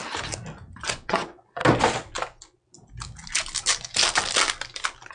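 Foil wrapper of a Panini Select football card pack being crinkled and torn open by hand: a string of short, irregular crackles and rips, the loudest about one and a half seconds in and a dense run of them near the end.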